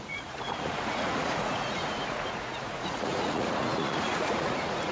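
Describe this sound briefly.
Ocean surf.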